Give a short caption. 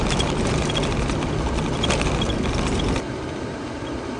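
Vehicle driving on a gravel road.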